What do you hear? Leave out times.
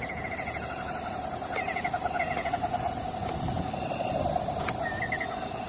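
Night chorus of insects in mangroves: a steady high-pitched shrill with a lower pulsing trill under it, and short chirping trills coming and going over the top.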